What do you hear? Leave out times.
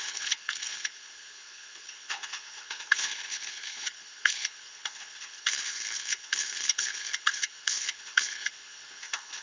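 Electric arc welding of 2 mm mild steel sheet onto a grass topper's frame.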